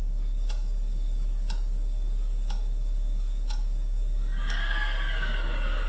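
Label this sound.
clock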